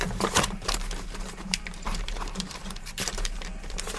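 Scattered light clicks and rustles of sealed trading-card boxes being handled and shifted, over a steady low electrical hum.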